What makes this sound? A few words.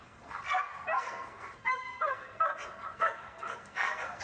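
dog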